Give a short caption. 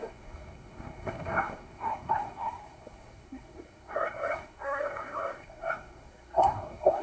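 Beagles giving tongue on a rabbit's trail: short, repeated high-pitched yelps in several bouts with pauses between.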